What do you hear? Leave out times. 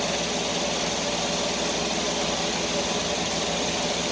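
Sawmill's engine running steadily at an even speed, with no change in pitch or load.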